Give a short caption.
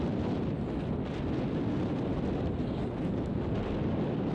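Steady wind noise buffeting the camera microphone on a moving chairlift, a dull, even rush with no clear rhythm.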